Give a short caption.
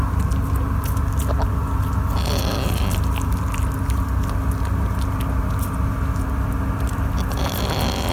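White-tailed deer fawn chewing and mouthing a hand-held banana close to the microphone: many small wet clicks, with a few short rushes of noise, over a steady low rumble.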